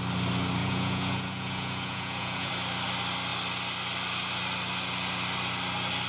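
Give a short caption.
LNER A4 steam locomotive moving off slowly, with a loud steady hiss of steam blowing from around its cylinders.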